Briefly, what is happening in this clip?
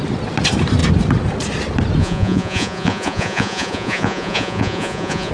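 Basketball players moving on an outdoor hard court: footsteps and sneaker scuffs with scattered sharp knocks that are not evenly spaced, among them a basketball bouncing.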